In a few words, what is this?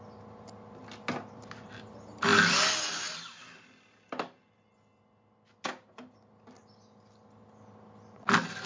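power tool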